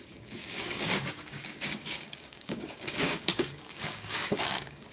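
Gift-wrapping paper being torn and crinkled off a cardboard toy box as a present is unwrapped, a run of irregular rips and rustles.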